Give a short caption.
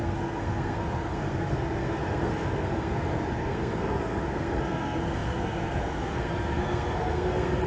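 Interior of a Siemens VAL 208 rubber-tyred automatic metro car running between stations: a steady rumble from the tyres and running gear, with a faint motor whine.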